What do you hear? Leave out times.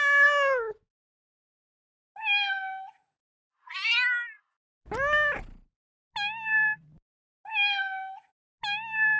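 About twenty separate recorded cat and kitten meows played back one after another from a cat-sounds phone app.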